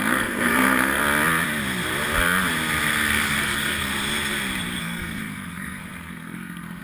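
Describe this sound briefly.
Honda 250R motocross bike's engine revving hard and falling back over and over as it is ridden around a dirt track, heard from the rider's helmet camera.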